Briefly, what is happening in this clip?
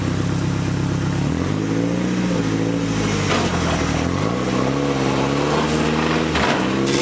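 Nissan S14 Silvia's turbocharged SR20DET four-cylinder engine heard from inside the cabin, pulling through the gears.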